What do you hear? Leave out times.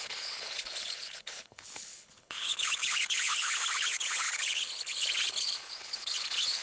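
Mechanical pencil loaded with squeaky lead scribbling back and forth on lined notebook paper, a scratchy squeaking with each stroke, picked up by a microphone lying on the page.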